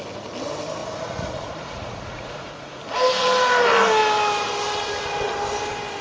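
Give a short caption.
Piranha 600 RC speedboat's brushless electric motor whining as the boat runs on the water, on an 11.1 V lithium-polymer battery.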